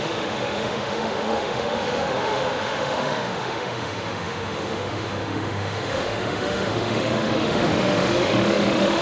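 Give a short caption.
A pack of dirt modified race cars with crate V8 engines running laps on a dirt oval.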